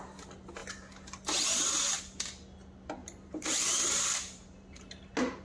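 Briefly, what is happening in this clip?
Cordless drill-driver backing screws out of a vacuum cleaner's plastic motor housing.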